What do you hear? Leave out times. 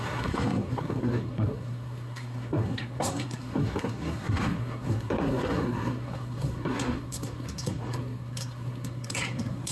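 Irregular clicks, clinks and knocks of a firefighter's bailout gear being handled: rope, metal hook and fittings, and heavy turnout gear scraping through a window opening.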